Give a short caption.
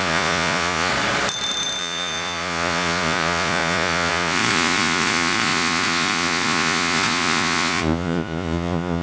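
Heavy diesel truck engines running, a continuous drone that shifts at each cut.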